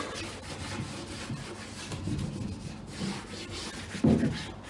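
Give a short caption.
A cloth rubbing back and forth over a smooth white cabinet top as it is wiped down.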